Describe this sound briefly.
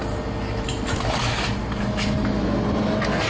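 Metal tool clinks and hammer taps on a car's lower control arm and subframe bolts, scattered irregularly.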